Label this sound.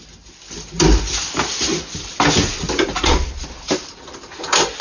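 plastic bag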